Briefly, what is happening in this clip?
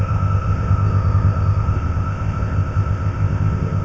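Motorcycle on the move: a steady low engine and wind rumble.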